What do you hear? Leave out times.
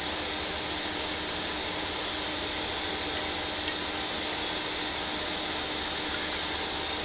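A steady high-pitched whine or trill that holds one pitch throughout, over a faint low hum.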